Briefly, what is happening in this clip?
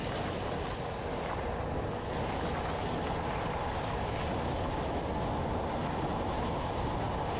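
Steady tyre and road rumble of a car driving over rough pavement, heard close to the wheel with wind buffeting the microphone.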